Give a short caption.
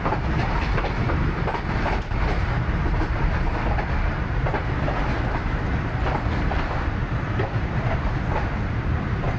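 Passenger train coach running along the track, heard through an open doorway: a steady loud rumble with wheels clicking over the rail joints.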